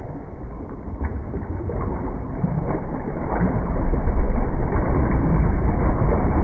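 Canoe paddle strokes pulling through the water of a narrow paddling tank, with water sloshing and splashing against the tank walls. It gets louder from about halfway in as the water churns up.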